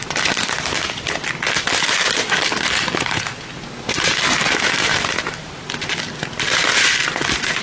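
Small zip-lock plastic bags of round diamond-painting drills crinkling as they are handled and squeezed, in bursts with two short pauses.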